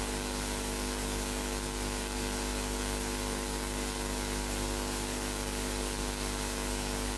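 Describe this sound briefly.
Steady hiss with a constant electrical hum and buzz. No speech or other sounds come through.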